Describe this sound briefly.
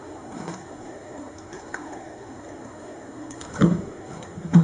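Hand work at a metal-topped workbench: irregular taps, clicks and rustles as carbon fiber prepreg is handled, pressed and trimmed and tools are picked up and set down.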